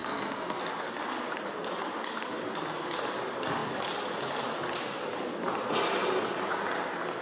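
Table tennis balls clicking off bats and tables in irregular, overlapping clicks from more than one table in play, over a steady background noise.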